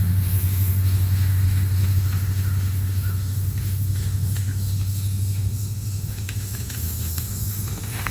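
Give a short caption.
Aerosol spray paint can (Rust-Oleum gloss apple red) hissing in long sprays.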